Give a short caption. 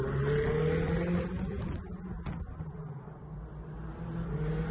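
Sports car engines accelerating hard in a road tunnel.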